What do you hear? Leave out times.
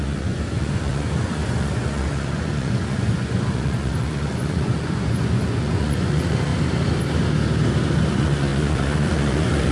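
Steady road noise from riding a motorbike through city traffic.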